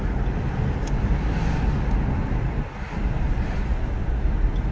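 Steady road and engine noise of a moving car heard from inside the cabin, a heavy low rumble of tyres on pavement, easing briefly about three seconds in.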